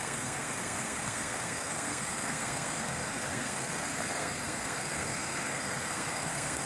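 River water rushing steadily over rocks in small rapids and cascades.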